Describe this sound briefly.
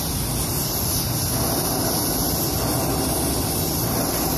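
Paint spray gun hissing steadily while spraying paint onto a steel beam, over a steady low rumble.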